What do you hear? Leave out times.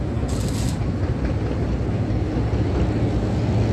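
Short bursts of crackling hiss from arc welding on a motorcycle's rear luggage rack, over a steady low rumble.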